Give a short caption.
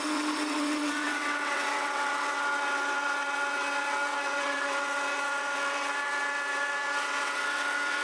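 Table-mounted router running at speed, its bit cutting the curved profile of a hardwood corbel blank guided by a template jig. A steady high motor whine over cutting noise.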